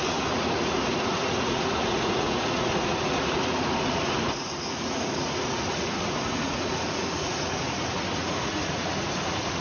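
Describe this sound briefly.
Large band sawmill sawing through a teak log: a loud, steady mix of motor noise and the blade's hiss in the wood.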